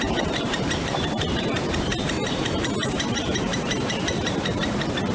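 Great spotted woodpecker nestling at the nest hole giving its begging call: a fast, even run of short, high calls, about five a second, faint.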